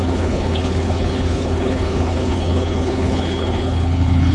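An engine idling steadily: a low, even hum that gets a little louder near the end.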